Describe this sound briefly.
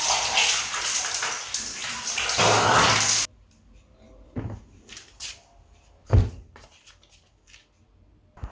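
Shower water spraying steadily onto a person in a tiled shower, an even hiss of running water.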